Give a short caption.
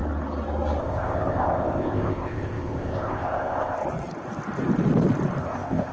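Cessna 172M single-engine propeller plane flying past overhead.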